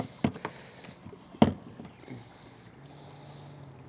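A few sharp knocks and clicks from fishing gear being handled aboard a small boat, the loudest about one and a half seconds in, with a faint steady low hum in the second half.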